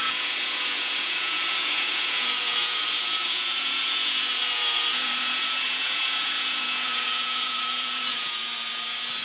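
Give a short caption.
Makita circular saw running steadily under load as its blade cuts through a glued-up wooden panel along a clamped guide board.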